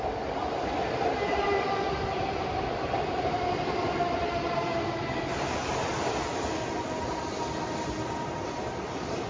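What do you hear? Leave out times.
N700S West Kyushu Shinkansen Kamome train pulling into the station.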